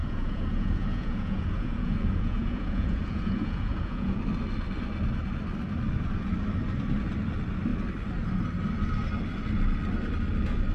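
Water-powered funicular carriage of the Lynton and Lynmouth Cliff Railway running up its steep track, a steady rolling noise of its wheels on the rails.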